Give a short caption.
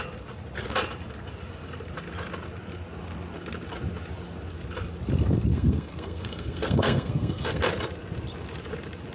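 Bicycle rolling along a concrete path: a steady low tyre rumble with wind on the microphone, broken by scattered sharp clicks and rattles and a couple of louder low bumps.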